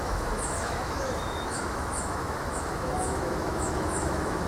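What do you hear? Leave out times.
Wind through coconut palm fronds with an outdoor rural background.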